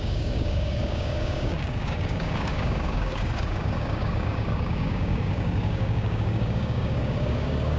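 Suzuki Gixxer SF motorcycle's single-cylinder engine running at cruising speed, heard from the rider's own bike with a steady rush of wind and road noise. The engine note rises over the last couple of seconds as it speeds up.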